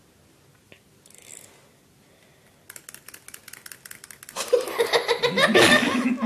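People laughing: quiet for the first few seconds, then breathy giggling starts about three seconds in and breaks into loud laughter in the last couple of seconds.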